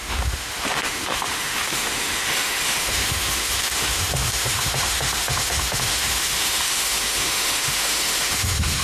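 Burger patties and chunks of meat sizzling in a nonstick frying pan on a portable single-burner camp stove: a steady hiss with many small crackles.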